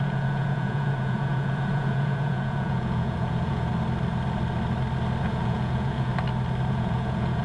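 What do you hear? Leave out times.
Comco Ikarus C42B ultralight's engine and propeller droning steadily in flight, heard from inside the cockpit.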